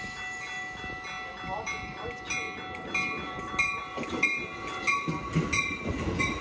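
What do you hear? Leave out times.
Metra bilevel commuter train arriving at a station.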